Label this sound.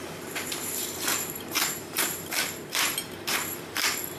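pepper mill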